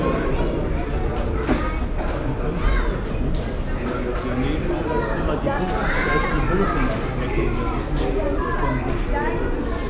essen, main station, track 4
At track 4 -a female announcement - the sound of a school class and other travellers waiting on their train connection - a male announcement and the arrival of a train.
Projekt - Stadtklang//: Hörorte - topographic field recordings and social ambiences
Essen, Germany, 9 June